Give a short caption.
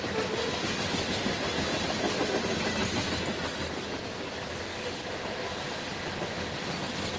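Cars of a mixed freight train (tank cars, covered hoppers and boxcars) rolling past close by at speed: a continuous, loud noise of steel wheels running on the rails that swells and eases slightly as the cars go by.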